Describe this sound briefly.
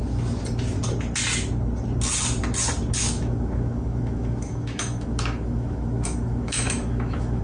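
Hand tools and metal parts clicking and clinking while a dirt bike's front axle and disc-guard bolts are fitted with a T-handle wrench.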